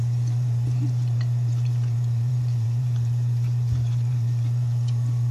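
A steady low hum throughout, under faint eating and handling sounds: a few small clicks, and a soft knock about three and a half seconds in as bananas are handled beside a metal pot.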